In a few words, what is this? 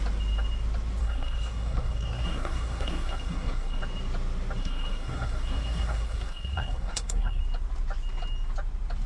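reversing alarm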